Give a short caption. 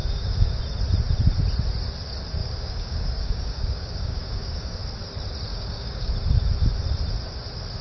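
Steady, unbroken chorus of insects chirring in a high band. Under it a low rumble swells a few times.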